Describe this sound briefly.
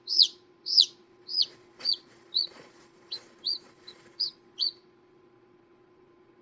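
Newly hatched chicken chick peeping.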